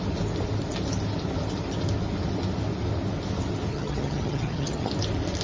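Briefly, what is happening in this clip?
Hot cooking oil in a wok sizzling steadily, with crackles and pops as flour-coated eggplant sticks are lowered in to deep-fry.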